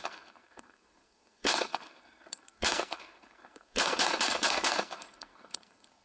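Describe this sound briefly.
Pistol shots.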